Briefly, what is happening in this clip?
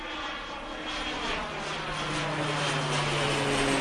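PZL-130 Orlik turboprop trainer flying low overhead on its landing approach.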